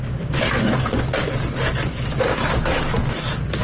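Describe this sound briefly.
Small cardboard boxes being handled and opened on a table: rustling and scraping of cardboard flaps with soft knocks as the boxes are moved and set down, over a steady low hum.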